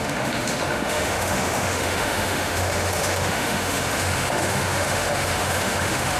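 Mashed-potato patties deep-frying in hot oil in a pot: a steady sizzle and bubbling with many fine crackles.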